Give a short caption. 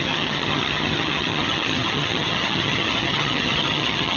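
Water rushing over a small concrete weir, a steady unbroken noise.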